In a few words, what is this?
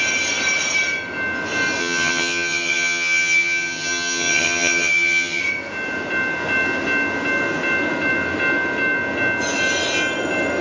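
freight train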